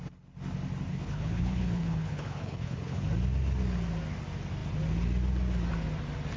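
Jeep Grand Cherokee WJ's engine revving in repeated surges under load as it crawls over dirt mounds, its pitch rising and falling several times.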